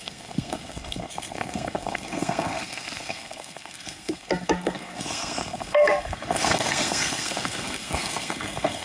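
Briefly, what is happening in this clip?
Food simmering and bubbling in a cast iron pan, faint and steady.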